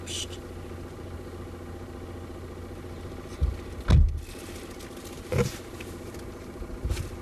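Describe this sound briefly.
Seat Leon 1.8 TSI's turbocharged four-cylinder petrol engine idling steadily, heard inside the cabin, with a series of separate knocks and clunks.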